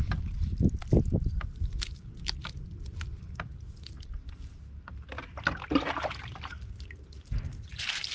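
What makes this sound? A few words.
pouring water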